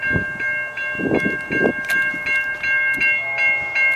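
Railroad grade-crossing bell ringing in an even rhythm of two or three strikes a second: the crossing is activated for an approaching train. A few low thumps come in the first half.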